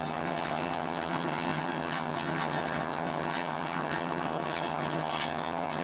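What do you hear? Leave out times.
A team of two mules walking with clopping hooves while dragging a heavy tractor tire over gravel and dirt, a gritty scraping rumble full of small clicks.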